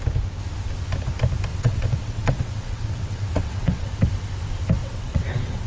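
Computer mouse clicks, about a dozen sharp clicks at uneven intervals as text is selected and scrolled, over a low steady hum.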